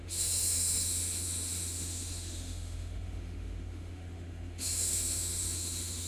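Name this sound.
shushing voice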